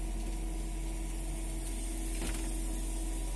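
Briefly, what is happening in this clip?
Fishing boat's engine running steadily with a deep hum.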